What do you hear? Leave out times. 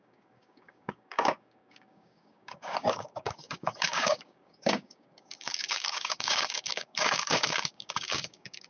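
Plastic shrink wrap crinkling and tearing in irregular bursts as a sealed box of trading-card packs is unwrapped, with scattered sharp clicks and taps from the card boxes being handled.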